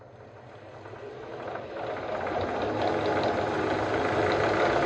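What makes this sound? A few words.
milling machine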